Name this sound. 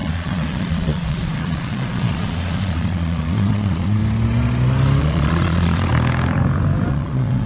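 motorcycle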